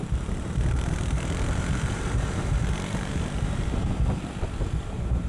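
Wind buffeting the microphone as a low, choppy rumble, over a steady road or traffic noise that swells briefly in the middle.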